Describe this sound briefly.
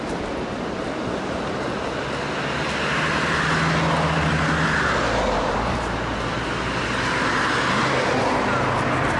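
Cars passing on the road beside the footpath. About four vehicles go by one after another, each a swell of tyre and engine noise that rises and fades over a steady traffic background.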